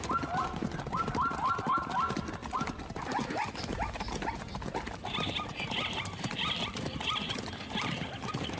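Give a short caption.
Animal calls.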